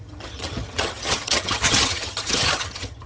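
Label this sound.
wrapping paper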